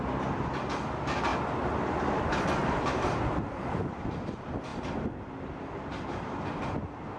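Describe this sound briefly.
Freight train of container wagons rolling past: a steady rumble of steel wheels on rail, with repeated clacks as the wheels cross rail joints.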